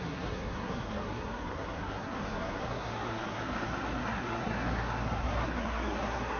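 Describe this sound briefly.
Steady city road traffic: car engines and tyre noise.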